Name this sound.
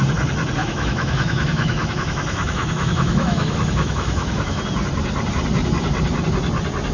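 dog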